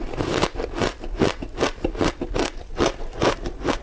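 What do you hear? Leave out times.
Crunching of frozen matcha and milk-powder shaved ice being bitten and chewed: rapid, continuous crunches.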